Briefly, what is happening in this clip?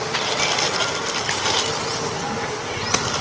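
Outdoor forest ambience of insects buzzing steadily.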